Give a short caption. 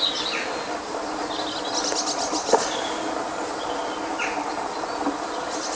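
Many honeybees buzzing at a hive entrance as foragers fly in and out, a steady hum.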